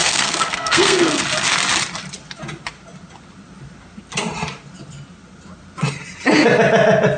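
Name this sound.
plastic bag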